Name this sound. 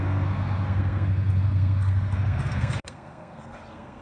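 hum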